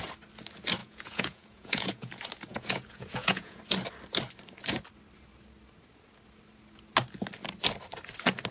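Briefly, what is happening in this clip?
Hands squeezing, pressing and stretching soft slime: a dense run of small wet clicks and pops as trapped air is squeezed out.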